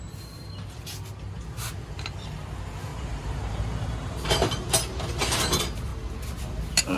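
Steady low rumble, with a short run of metal clicks and rattles starting about four seconds in as a steering rack is handled on a concrete floor.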